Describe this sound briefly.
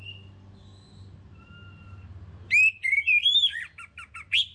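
Orange-headed thrush singing.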